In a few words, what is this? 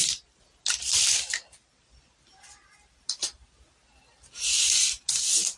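marker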